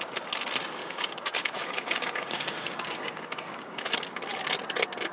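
Thin plastic zip-top bag crinkling and crackling as hands slip a wrapped sample bottle into it and press the top shut: a dense run of small, irregular crackles.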